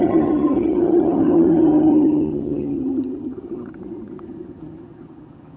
Soundscapes > Urban
final tram 7
finland, hervanta, tram